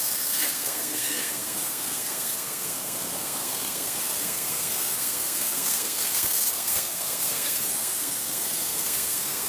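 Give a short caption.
High-pressure washer jet spraying a large truck's wheel and stainless-steel fuel tank, a loud steady hiss of water spray with splashing against metal and a few brief sharp clicks along the way.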